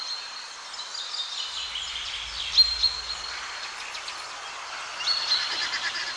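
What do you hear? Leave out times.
Meerkats chirping.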